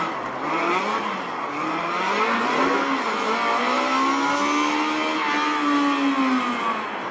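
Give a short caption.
Honda T360 kei truck's small twin-cam four-cylinder engine revving up and down as it is driven hard around the cones, its pitch rising with each acceleration and dropping as the driver lifts.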